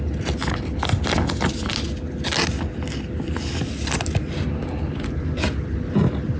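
Trading cards being handled and flipped through: scattered light clicks, slides and rustles of card stock and plastic sleeves, with a brief sliding hiss about halfway through.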